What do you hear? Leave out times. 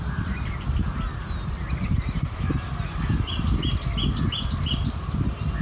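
Wind buffeting the microphone with a gusty low rumble, and several birds calling throughout: repeated short lower-pitched calls, and a few runs of quick high chirps.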